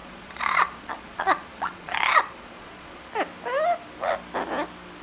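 Blue-fronted Amazon parrot vocalising: a string of short calls and chatter in two bursts, some sliding up and down in pitch, stopping about five seconds in.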